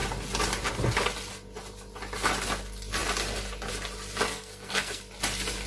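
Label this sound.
pouring sand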